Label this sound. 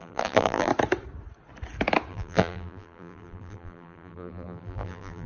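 cardboard box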